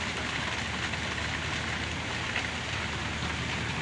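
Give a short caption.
A steady hiss of background noise.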